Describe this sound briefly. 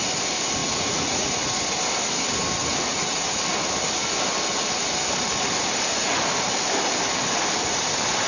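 Grain pouring in a steady stream from the bottom doors of a railway hopper wagon into a receival pit: a loud, even hiss, with a faint steady high whine underneath for most of it.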